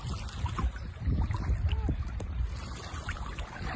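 Wind buffeting a moving phone microphone on a bicycle ride, heard as a low, uneven rumble, with a brief faint rising-and-falling tone about halfway.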